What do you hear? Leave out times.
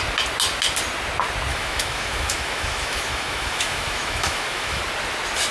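Chopsticks clicking against a cup and a cooking pot while eating: scattered light taps in small bursts.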